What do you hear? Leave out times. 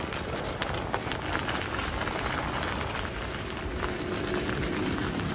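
Bicycle tyres rolling over icy, gritty pavement: a continuous crackling hiss with many small clicks scattered through it.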